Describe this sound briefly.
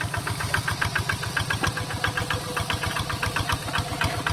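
Single-cylinder diesel engine of a two-wheel walking tractor running steadily with a rapid, even chug while its cage wheels work a flooded rice paddy.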